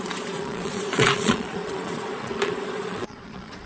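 A steady buzzing hum with a sharp knock about a second in and a couple of faint clicks; the hum cuts off suddenly near the end.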